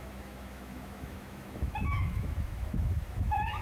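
Young pet macaque monkey giving short high squeaks, one cluster about two seconds in and another near the end. From about two seconds in, low rumbling noise runs underneath.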